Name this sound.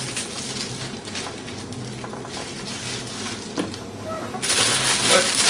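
plastic bag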